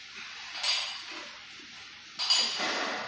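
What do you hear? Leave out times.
Metal-on-metal clinks and clanks of hand tools and hardware at a steel engine stand.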